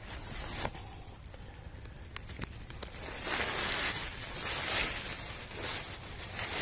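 Dry leaf litter and twigs rustling and crackling, with a few sharp snaps in the first half and louder, denser rustling from about halfway.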